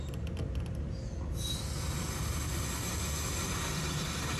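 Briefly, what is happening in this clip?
Refrigerant hissing as the service valve of a Lennox XC20 outdoor unit is opened, releasing the stored charge into the evacuated line set.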